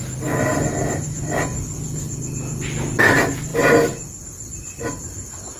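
A hammer knocks on a cylinder head to seat it on the lathe. One sharp, loud knock comes a little over two and a half seconds in, with lighter knocks and clatter around it. Crickets chirp steadily behind.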